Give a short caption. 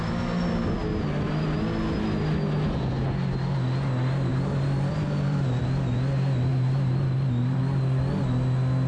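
Supercharged mini jet boat engine running steadily at speed.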